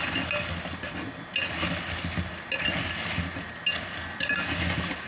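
A utensil clinking against a glass measuring bowl while sliced apples are tossed in cinnamon sugar: a few sharp clinks over soft stirring of the slices.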